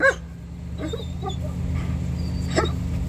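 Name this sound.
dog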